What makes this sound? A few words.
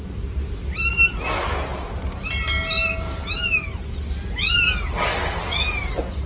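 kitten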